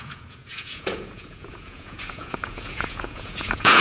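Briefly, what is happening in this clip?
Pistol shots from a Sig Sauer TacOps 1911, fired mostly in quick pairs and short strings, each with a long echoing tail off the walls of an indoor range.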